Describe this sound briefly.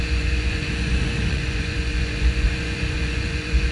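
Suzuki GSX-R750's inline-four engine accelerating from low speed.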